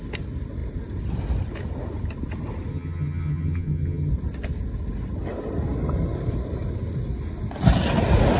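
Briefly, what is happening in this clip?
Wind buffeting the microphone: a constant low rumble.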